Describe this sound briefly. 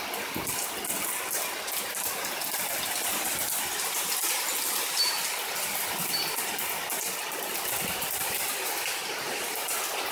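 Heavy thunderstorm rain pouring and splattering, a steady rush with scattered drop hits, driven by strong wind.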